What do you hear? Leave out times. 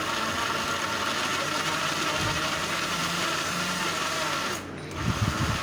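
Electric food chopper's motor running steadily as it grinds onion paste together with spiced minced meat for seekh kabab.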